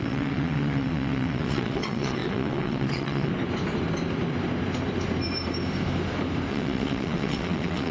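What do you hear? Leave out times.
Caterpillar 320D tracked excavator running and manoeuvring: a steady diesel engine and hydraulic drone whose note shifts with load, with scattered metallic clicks and clanks from the steel tracks and undercarriage.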